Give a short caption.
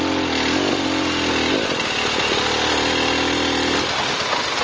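Dirt bike engine revving up and down unevenly under load as the bike is worked up over rocks, over the rush of running creek water.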